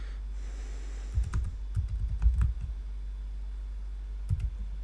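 Typing on a computer keyboard: a quick run of keystrokes about one and a half seconds in, then a single click near the end, over a steady low hum.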